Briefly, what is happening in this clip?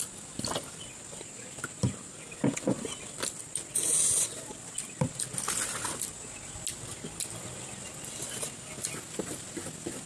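Scattered light clicks, taps and knocks from a plastic juice bottle, glasses and forks being handled at a table.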